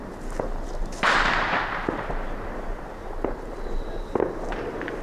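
Firecrackers going off: scattered sharp bangs, about one a second. The loudest comes about a second in and trails off in a hiss over most of a second.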